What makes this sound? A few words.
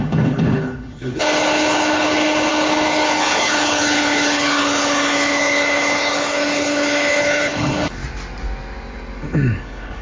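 electric planer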